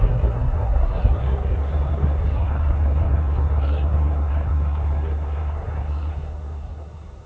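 Outdoor ambience of birds calling in many short chirps over a low rumble, fading out near the end.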